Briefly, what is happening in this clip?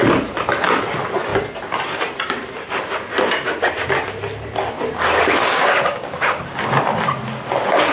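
Cardboard packaging being handled: a box flap opened and a printed outer sleeve slid off an inner white cardboard box. Irregular scraping and rustling, broken by several sharp knocks of cardboard.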